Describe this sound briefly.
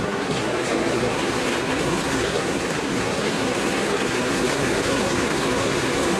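Strong rain beating on a metal roof.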